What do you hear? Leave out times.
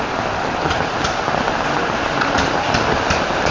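Heavy rain falling steadily on an umbrella and a wet road.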